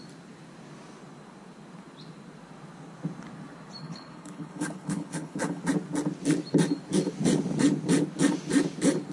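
A self-tapping screw being driven by hand with a screwdriver into a plastic tab in a van's side step, grating in short strokes about three a second as each twist cuts into the plastic. The strokes start about halfway through and grow louder; before that it is faint.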